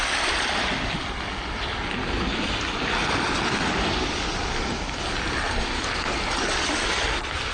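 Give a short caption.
Small waves washing onto a sandy beach.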